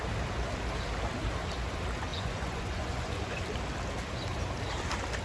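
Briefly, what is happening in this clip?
Shallow creek water rushing over stones, a steady hiss with a low rumble.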